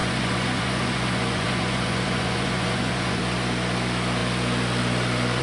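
Kohler standby generator's John Deere diesel engine running steadily at constant speed moments after a cold start at about 50 degrees, with no working block heater.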